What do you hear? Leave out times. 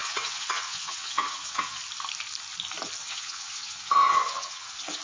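Sliced onions sizzling in hot oil with whole spices in a non-stick kadai, with a spoon stirring them and scraping the pan in many short strokes.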